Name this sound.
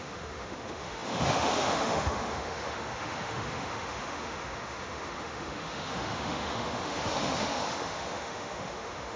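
sea waves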